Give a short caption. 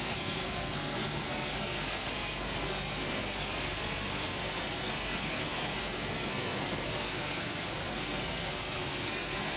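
Dog food production line machinery running in the plant.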